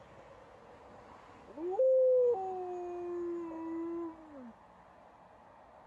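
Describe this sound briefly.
Alaskan Malamute howling.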